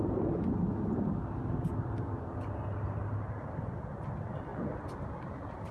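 Outdoor city ambience: a low, steady rumble that slowly fades, with a few faint ticks.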